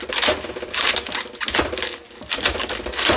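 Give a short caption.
Kitchen knife cutting a head of red cabbage into quarters on a plastic cutting board: a long run of crisp, irregular crunches and cracks, in clusters with short pauses between cuts.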